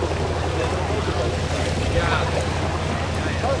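A steady low hum with faint voices in the background.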